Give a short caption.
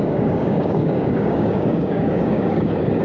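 A freight train of empty double-deck car-transporter wagons rolling past close by: a steady rumble of steel wheels on the rails.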